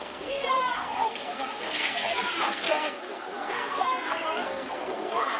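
Indistinct voices of people talking at a BMX track, with a short noisy rush about one and a half seconds in.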